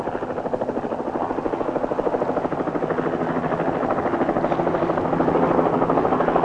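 Helicopter rotor chop: a steady, rapid beat of the blades that swells gently and eases a little near the end.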